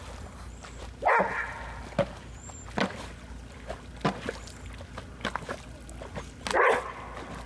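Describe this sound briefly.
A dog barking at a duck decoy it takes for a real duck.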